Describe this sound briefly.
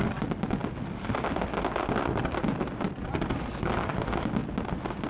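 Fireworks display: a dense, continuous barrage of rapid bangs and crackling reports.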